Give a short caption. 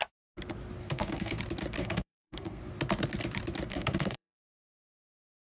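Computer keyboard typing: two runs of quick keystrokes with a short pause between them.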